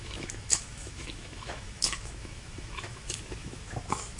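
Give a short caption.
A person eating instant noodles with chopsticks: slurping noodles into the mouth and chewing, heard as a scattered run of short mouth clicks and smacks with a few brief slurps.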